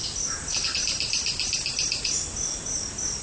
La Chorrera, Amazonas, Colombia - AMBIENTE SELVA
AMBIENTE SELVA CERCA A LA CHORRERA, GRABADORA TASCAM DA-P1 Y MICROFONO PV-88 SHURE. GRABACION REALIZA POR JOSÉ LUIS MANTILLA GÓMEZ.
18 September 2001